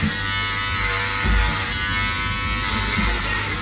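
Electric hair clippers running with a steady buzz as they cut hair close to the scalp.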